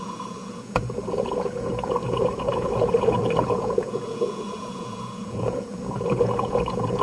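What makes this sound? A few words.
water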